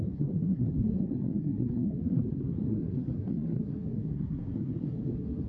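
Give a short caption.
Wind buffeting the microphone outdoors.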